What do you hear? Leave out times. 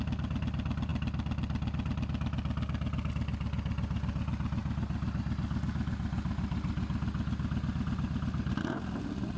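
Yamaha Bolt's air-cooled 942 cc V-twin, fitted with a Vance & Hines Twin Slash full exhaust, being started.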